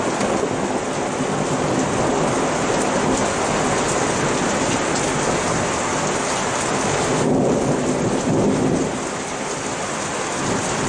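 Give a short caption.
Thunderstorm: a roll of thunder rumbles and fades under falling rain.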